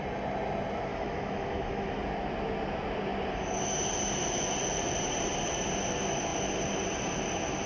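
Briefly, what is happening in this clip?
E7 series Shinkansen train pulling into the platform and slowing: a steady rumble of wheels and running gear.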